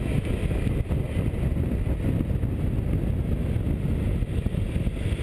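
Honda SH300i scooter under way: its single-cylinder engine running with a steady low rumble of wind on the microphone.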